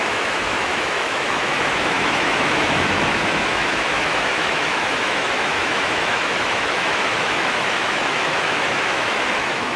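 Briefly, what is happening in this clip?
River water rushing steadily.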